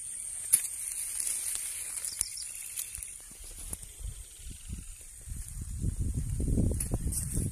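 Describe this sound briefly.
Outdoor rural ambience with a steady high-pitched hiss.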